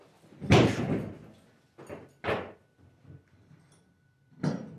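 Knocks and clatter of tools and their storage being handled off to the side: a loud thump about a second in, two shorter knocks a little after two seconds, and another knock near the end.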